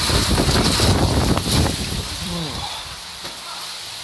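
Heavy thunderstorm rain pouring down in a dense, steady rush. It starts suddenly, is loudest for the first two seconds, then eases somewhat.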